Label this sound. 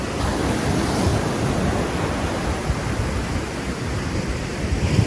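ocean surf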